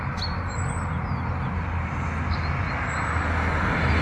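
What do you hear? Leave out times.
A road vehicle passing by.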